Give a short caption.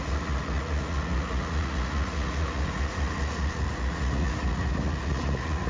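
GE AC4400CW diesel locomotive standing and idling with a steady, pulsing low rumble.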